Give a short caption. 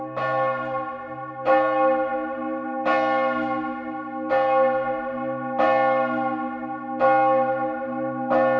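The great bell (Grand'Cloche) of a French parish church swinging in full peal, heard close up in the belfry.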